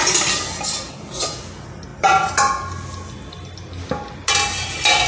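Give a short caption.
A metal spoon clanking against a steel cooking pot while stirring thick tomato chutney: several sharp metallic knocks, each with a brief ring. The last knock comes as the steel lid is set on the pot.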